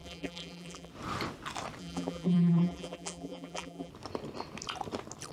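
Chewing and crunching of a fried potato wedge, with soft crisp clicks throughout. About two seconds in, a short hum from the eater that falls in pitch.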